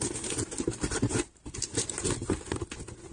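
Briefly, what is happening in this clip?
A taped cardboard box being pulled open by hand.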